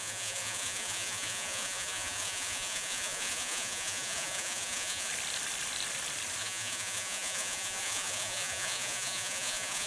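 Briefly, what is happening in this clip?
Water fountain on a dam.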